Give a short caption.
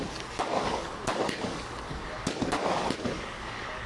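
Consumer aerial fireworks cake firing.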